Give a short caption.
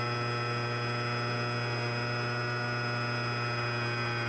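Electric motor and propeller of an RC Sbach 342 aerobatic model in flight, heard from inside its canopy: a steady whine over a deep propeller hum, its pitch drifting slowly up and down.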